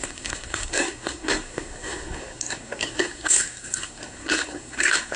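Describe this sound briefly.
A person chewing and crunching food.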